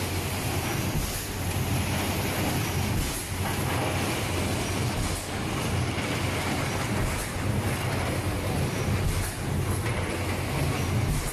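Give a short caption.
Six-cavity fully electric PET bottle blow moulding machine running: a steady mechanical clatter and hum.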